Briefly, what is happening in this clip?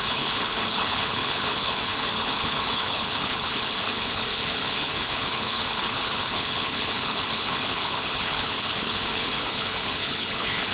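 CNC milling machine cutting a metal part with an end mill under flood coolant: a steady hiss of coolant spray and cutting, with a faint steady hum from the spindle underneath.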